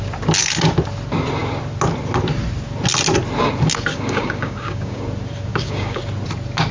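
Ratchet socket wrench clicking in short spells as the T25 screws are driven into a pressure washer's cylinder head.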